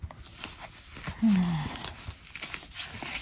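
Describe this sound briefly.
Sticker sheets and paper backings being handled: light rustling, crinkling and small clicks.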